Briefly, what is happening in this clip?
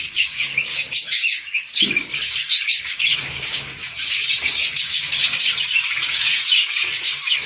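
A flock of zebra finches calling all together, a dense unbroken chatter of many short overlapping high calls.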